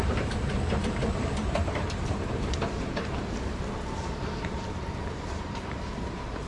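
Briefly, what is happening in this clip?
Steady low mechanical rumble of a moving escalator in an underground MRT station, with faint scattered clicks.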